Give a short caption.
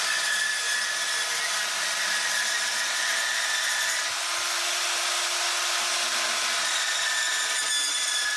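Bauer 10-amp variable-speed portable band saw running and cutting metal, first through an aluminum extrusion.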